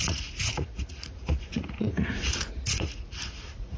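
Pennies clicking against one another as fingers slide them one at a time off a stacked row: a series of irregular light clicks.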